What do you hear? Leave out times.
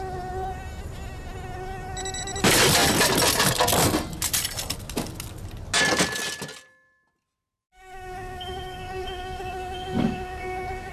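Drone propellers humming steadily at one pitch.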